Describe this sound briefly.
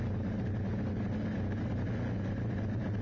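Motorcycle engine idling steadily with an even low hum, unchanged in level, while the rider gets ready to move off.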